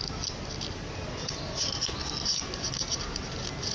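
Sheet of origami paper being folded and creased by hand: irregular crisp crinkles and rustles, the sharpest clicks coming in the second half.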